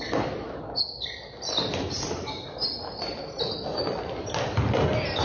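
Basketball dribbled on a hardwood gym floor, a string of sharp bounces, with sneakers squeaking on the court.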